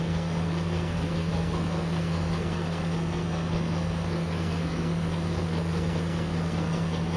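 Steady low electrical hum over an even hiss, with a faint high-pitched whine that comes and goes: room tone.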